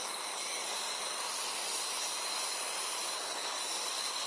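Handheld gas torch burning with a steady, even hissing rush as its flame heats a copper ground-rod pipe and its clamp for soldering.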